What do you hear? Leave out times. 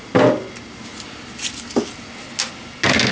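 Thin sticks of dried noodles clicking and rattling against a clear plastic microwave noodle cooker in a stainless steel sink: scattered light clicks and taps.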